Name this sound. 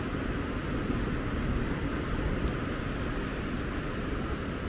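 ambient noise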